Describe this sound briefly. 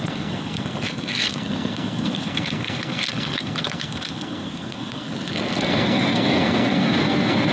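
Camp coffee being made: water is poured from a plastic bottle into a small stainless gooseneck kettle on a gas camping stove. Later, hot water is poured from the kettle's spout over a drip coffee bag in a mug.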